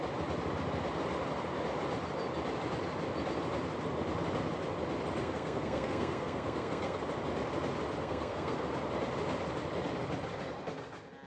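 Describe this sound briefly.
Express train hauled by an electric locomotive crossing a steel girder bridge at speed: a loud steady rush with wheels clattering over the rail joints.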